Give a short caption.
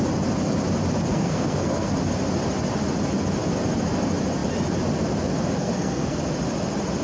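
Honey bees humming at a hive entrance: the steady low drone of many wings.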